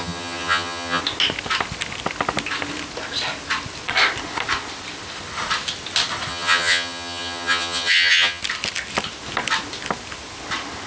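Sharp clicks of a training clicker at irregular intervals, the loudest a quick double click about eight seconds in, amid small crunching sounds of kittens chewing treats taken from a hand.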